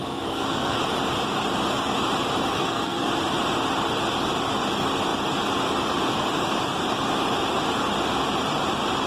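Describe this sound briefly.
Steady vehicle noise with a constant low hum: a small transit shuttle bus standing with its engine idling.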